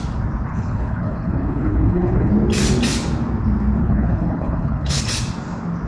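Aerosol spray paint can sprayed in short hissing bursts of about half a second each, three of them a couple of seconds apart, as paint is laid over a stencil.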